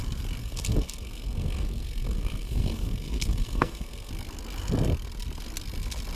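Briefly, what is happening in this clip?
Mountain bike riding down a rocky trail: tyres rolling over stones with a constant rumble, several heavier thuds as the bike hits rocks, and scattered rattling clicks.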